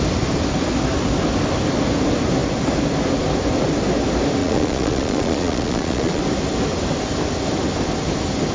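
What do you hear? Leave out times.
Freight train cars rolling past close by, a steady, unbroken rumble and rattle of steel wheels on rail, with a faint steady whine over it.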